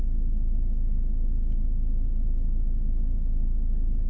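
Steady low mechanical rumble with a constant deep hum, and a few faint clicks of laptop keys being pressed.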